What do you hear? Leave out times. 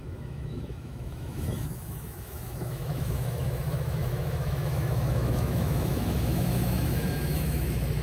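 Metra F40PH diesel locomotives running.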